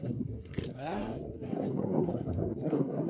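Wind buffeting a phone's microphone, a loud, steady rumbling noise, with a short rising call from a voice about a second in.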